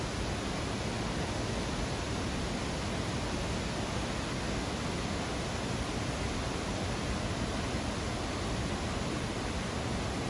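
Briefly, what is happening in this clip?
Barron Falls in heavy flood.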